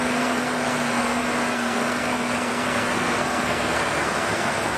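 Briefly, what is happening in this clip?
Diesel tractors and forage-unloading machinery running steadily at the silo as a wagon of chopped alfalfa is unloaded, with a constant low hum throughout.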